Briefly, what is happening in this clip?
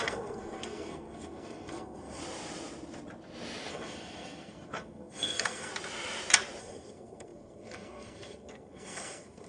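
Cordless driver running in short bursts against a stucco wall, fastening cable clips for a coax line, over steady rubbing and scraping as the cable and wall are handled.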